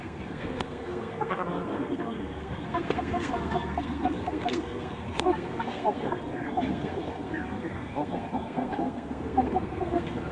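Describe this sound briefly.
A flock of young Light Brahma chickens calling, with many short notes overlapping throughout.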